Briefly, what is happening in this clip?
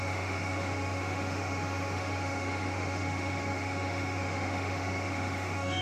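TurboChef Tornado high-speed toasting oven running a cook cycle: a steady machine hum from its blower and microwave.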